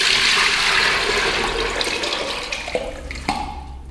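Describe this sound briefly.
Thick, milky liquid poured from one plastic bucket into another.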